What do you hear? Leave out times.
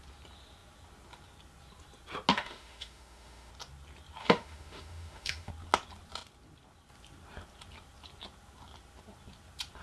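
Close-miked eating sounds: a person gnawing and chewing crispy Korean fried chicken off the bone. Scattered sharp crunches and mouth clicks come between quiet stretches.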